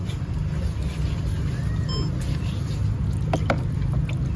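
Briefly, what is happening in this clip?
A steady low rumble with scattered light clicks and knocks.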